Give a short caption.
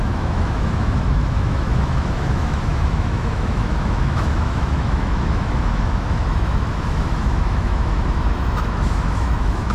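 Steady city street traffic noise: an even low rumble of passing cars and buses, with a few faint clicks.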